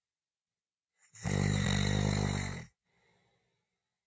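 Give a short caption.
A person snoring in a steady rhythm.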